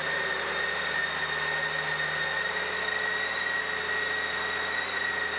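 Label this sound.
motorcycle engine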